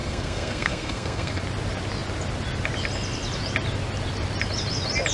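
A songbird singing faintly over quiet outdoor background noise: short runs of quick, high sweeping notes, starting about two and a half seconds in and coming again near the end.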